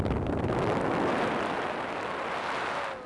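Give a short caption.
Loud rushing wind from the airflow over the camera microphone of a paraglider in flight, gusting.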